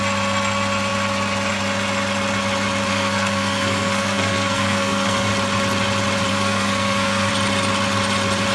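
Metal lathe running steadily, its motor and gears humming with a few constant whining tones, as a parting tool cuts into the spinning bar stock. The tool bit needs sharpening and the speed is not quite right, so the cut is not clean.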